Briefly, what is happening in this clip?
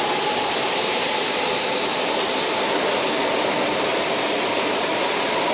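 E4 series double-decker Shinkansen running along the platform and pulling away.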